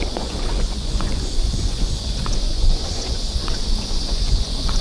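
Wind buffeting the microphone in an uneven low rumble, over a steady high insect hiss, with scattered faint light clicks.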